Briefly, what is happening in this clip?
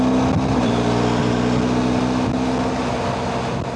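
BMW R 1250 GS boxer-twin motorcycle engine under way at road speed, its pitch rising and falling several times with throttle and gear changes, over a steady rush of wind.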